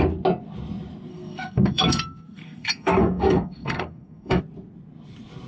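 Threaded steel gas pipe knocking and clinking against the floor joists as it is worked into place: four irregular clusters of sharp metallic knocks, with a brief ring near the middle.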